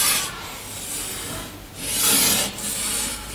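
Chalk scraping across a blackboard in several separate strokes as wavy curves are drawn.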